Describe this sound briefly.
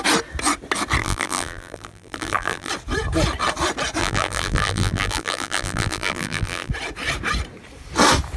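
Farrier's hoof rasp stroked across a young horse's hoof wall.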